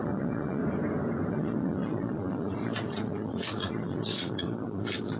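A steady low hum with light clicks and taps scattered through it, a few to a second or so apart.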